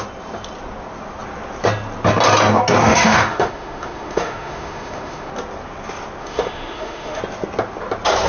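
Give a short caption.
Metal kitchen pot and utensils clinking and knocking in scattered single knocks.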